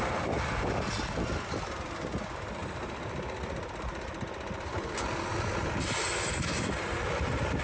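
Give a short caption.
Volvo A30F articulated dump truck's six-cylinder diesel running as it drives over dirt.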